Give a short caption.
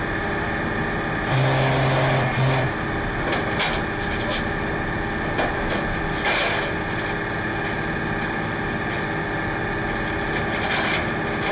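Flatbed tow truck's engine idling steadily.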